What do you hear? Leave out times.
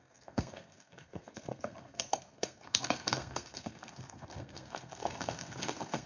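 Cellophane shrink-wrap being torn and pulled off a cardboard trading-card box.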